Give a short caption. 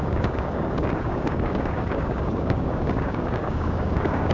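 Heavy wind buffeting the microphone of a camera mounted on a moving cruiser motorcycle, over the steady low drone of the motorcycle's engine running at cruising speed.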